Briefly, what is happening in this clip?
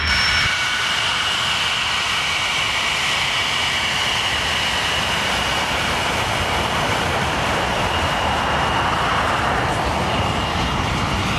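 English Electric Lightning's twin Rolls-Royce Avon turbojets running loud and steady, with a high whine over the jet noise.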